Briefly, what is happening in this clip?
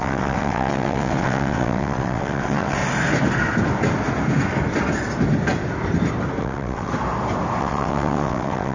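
A freight train of tank cars and covered hoppers rolling past close by: a steady rumble with wheels clicking and clattering over rail joints.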